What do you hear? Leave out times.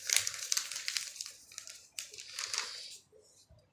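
A notebook's paper page being turned by hand.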